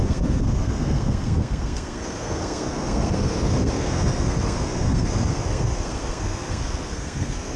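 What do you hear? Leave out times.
Wind buffeting the microphone in irregular gusts over the wash of shallow surf.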